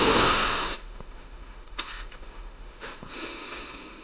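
A man's heavy breath close to the microphone, swelling and fading over about a second, followed by a softer breath near the end.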